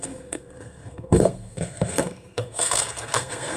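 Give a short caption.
Clear plastic storage container being handled and its snap-on lid worked open: a series of knocks and clicks.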